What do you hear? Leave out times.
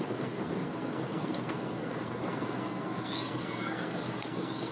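Evinrude 40 outboard motor idling steadily.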